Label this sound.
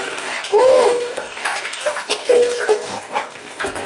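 bathtub water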